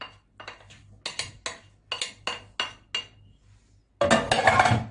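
A run of about a dozen sharp clinks with a short ring, a kitchen utensil knocking against a plate and the rim of a cooking pot as green lentils are tipped in. About four seconds in comes a louder second of scraping and rattling in the pot.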